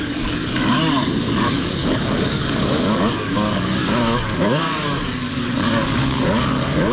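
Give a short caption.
Dirt bike engine ridden hard, heard from on the bike: revving up and dropping back over and over as the throttle opens and closes, the pitch climbing and falling in repeated swells.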